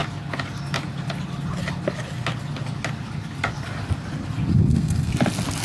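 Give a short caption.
A wet bait mix being scraped from a plastic bowl into a plastic bag with a plastic spatula: a string of light, irregular clicks and taps.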